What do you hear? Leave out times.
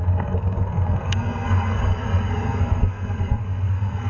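Steady low rumble of wind buffeting the microphone and road noise from a bicycle being ridden along a street.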